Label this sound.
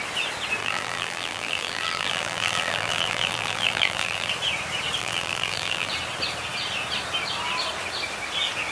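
chickens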